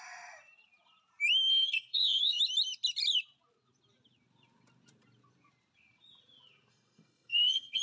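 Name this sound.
magpie-robin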